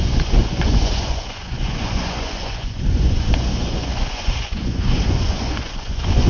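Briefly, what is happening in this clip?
Wind rushing over a skier's action-camera microphone, mixed with skis hissing and scraping over groomed snow.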